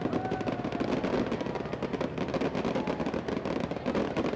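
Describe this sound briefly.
Fireworks going off in a rapid, dense barrage: many bangs and crackles overlapping without a break.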